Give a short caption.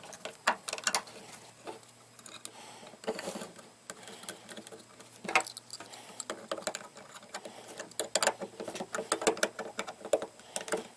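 Small brass ball valve and galvanized steel pipe fittings being handled and screwed together by hand: an irregular run of metallic clicks, taps and clinks.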